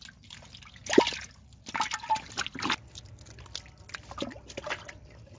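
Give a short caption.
Live catfish flopping and writhing on wet mud: irregular wet slaps, squelches and drips.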